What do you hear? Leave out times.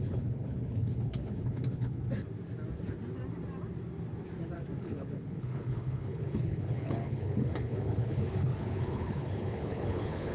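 Steady low drone of a parked airliner's engines running, heard first inside the passenger cabin with murmuring passengers.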